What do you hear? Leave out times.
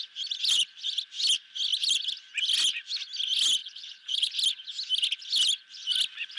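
Ospreys at the nest calling.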